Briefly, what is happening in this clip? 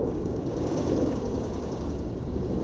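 Steady low outdoor rumble of a large gathered crowd and open-air ambience.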